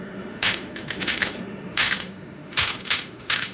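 Plastic action-figure parts clicking and clacking as the toys are handled: five sharp clicks at uneven spacing.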